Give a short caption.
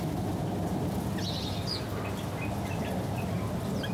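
Small birds chirping in short scattered bursts, house sparrows among them, over a steady low background rumble.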